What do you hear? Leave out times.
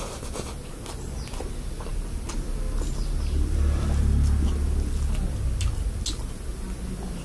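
Close-miked chewing and lip-smacking as rice and curry are eaten by hand.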